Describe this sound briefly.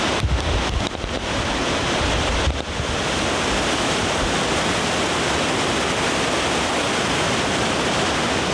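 A river in flood, its muddy whitewater rushing and churning in a steady, even rush. Low gusts of wind buffet the microphone now and then.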